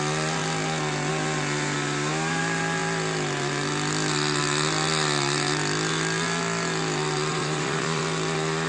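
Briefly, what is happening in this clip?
Two-stroke chainsaw running at high revs.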